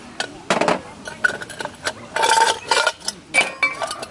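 Stainless-steel camp cookware and utensils clinking and knocking together, a quick irregular string of metal knocks, some ringing briefly.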